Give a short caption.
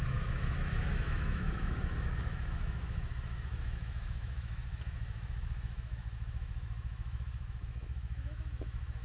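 Snowmobile engines running: a steady low engine rumble close by.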